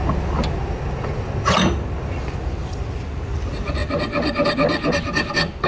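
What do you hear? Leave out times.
Hand rasp filing wood.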